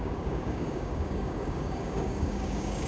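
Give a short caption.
Cologne Stadtbahn light-rail car running along street track, heard from inside the car: a steady rumble of wheels and motors with occasional clacks.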